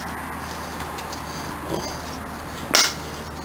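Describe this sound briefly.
Rusty steel pliers worked open and closed by hand, their jaws clicking shut.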